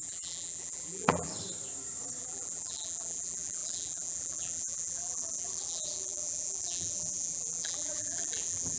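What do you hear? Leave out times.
Steady shrill drone of insects, with a few sharp knocks over it.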